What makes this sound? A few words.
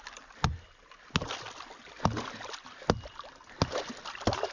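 hatchet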